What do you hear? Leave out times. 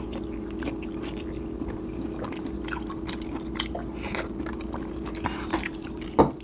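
Close-miked eating: chewing, lip smacks and small wet mouth clicks from hand-fed mouthfuls, over a steady low hum.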